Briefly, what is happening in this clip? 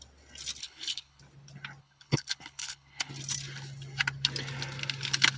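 A bunch of keys jangling and scraping in quick, irregular clicks as they are used to cut open the plastic wrap on a Blu-ray case.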